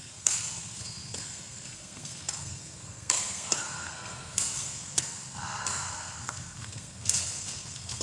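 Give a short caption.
Badminton rackets striking shuttlecocks in a repeated feeding drill.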